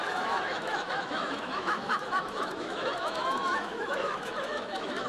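Studio audience laughing, many people laughing and chuckling together at once.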